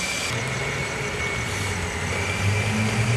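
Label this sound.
ducted fan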